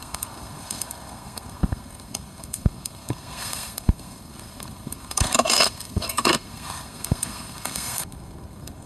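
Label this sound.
campfire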